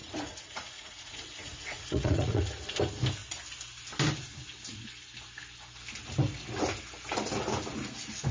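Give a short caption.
Thin-sliced pepperoni and salami frying in a hot pan, a steady sizzle, with scattered knocks and clunks from handling things around it.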